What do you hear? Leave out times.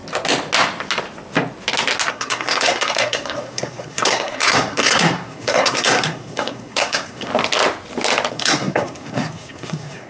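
Empty plastic bottle crackling and clicking in irregular bursts as a puppy bites at it and paws it over the grass, barely able to grip it with newly changed teeth.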